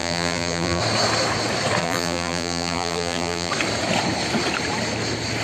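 Calm seawater lapping and trickling in the shallows: a steady wash of water noise with a few faint small splashes.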